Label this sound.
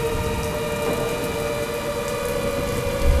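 rain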